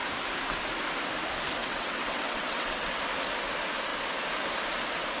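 Steady rushing of a waterfall still some way off, heard through the forest, with a couple of faint clicks.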